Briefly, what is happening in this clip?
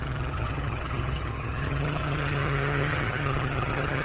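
Motorcycle engine running steadily under way, with wind and road noise on the microphone.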